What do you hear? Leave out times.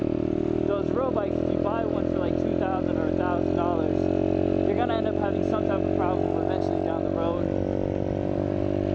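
Chinese dirt bike's engine running steadily under way as it is ridden along a road.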